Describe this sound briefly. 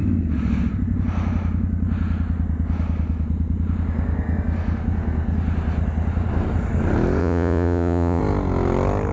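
Can-Am Renegade 1000 XXC ATV's Rotax V-twin engine running under load.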